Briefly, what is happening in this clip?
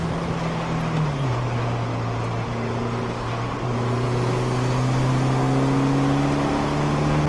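Datsun 510's 1.6-litre four-cylinder engine heard from inside the car under hard acceleration on track.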